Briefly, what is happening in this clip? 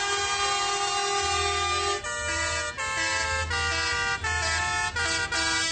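Many tractor horns honking at once in a slow convoy: overlapping held notes at different pitches over the low running of tractor engines.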